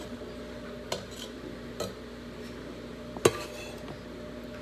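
Kitchen knife knocking on a wooden cutting board while chopping vegetables: three sharp knocks, about a second apart at first, the loudest about three and a half seconds in, over a steady low hum.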